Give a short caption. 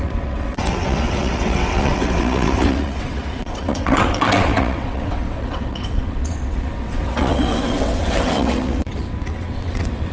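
Lathe setup work: repeated sharp metal clanks, knocks and clicks as a steel slug is clamped in the lathe chuck and tooling is fitted, over a steady low hum.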